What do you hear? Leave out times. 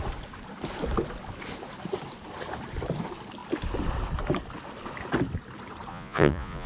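Small waves slapping against the hull of a small fishing boat in irregular low knocks, with wind buffeting the microphone.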